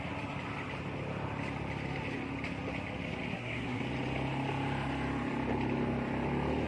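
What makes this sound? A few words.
vehicle engine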